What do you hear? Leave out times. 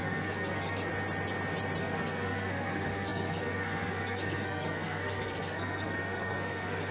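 Helicopter turbine engine and rotor running steadily, a constant high whine over dense noise and a low drone.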